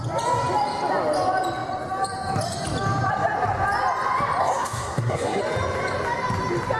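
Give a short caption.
A basketball bouncing on a hardwood court in a large, echoing sports hall, with players' and spectators' voices.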